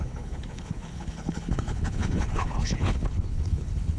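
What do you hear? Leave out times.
Golden retriever panting after exertion, over a low steady rumble.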